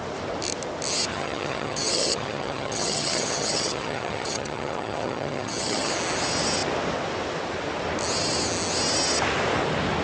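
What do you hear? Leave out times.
Surf breaking on the beach and wind on the microphone.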